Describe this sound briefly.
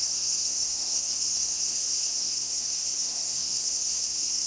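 Steady, high-pitched shrilling chorus of insects.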